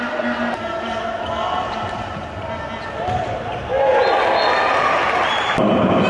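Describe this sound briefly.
A handball bouncing on an indoor court amid players' and spectators' voices and shouts in the sports hall.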